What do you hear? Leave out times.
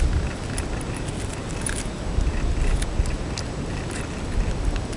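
Shiba inu puppy gnawing and chewing raw bitter melon, with scattered short crunches and clicks of teeth on the bumpy rind.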